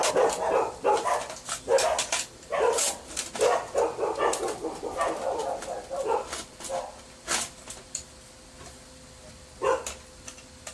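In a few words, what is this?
dog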